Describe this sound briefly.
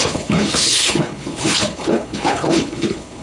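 Plastic knocks and clatter as the Eggstractor egg peeler's plastic cup is handled and pressed down over an egg on its stand.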